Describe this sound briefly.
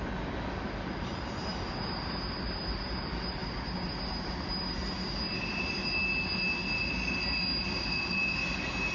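A freight train's cars rolling past: a steady rumble of steel wheels on rail, with high-pitched wheel squeal that comes and goes.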